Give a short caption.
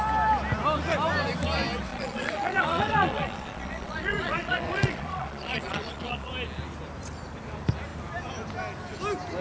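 Footballers shouting to each other across an outdoor grass pitch, with three sharp knocks of the ball being kicked.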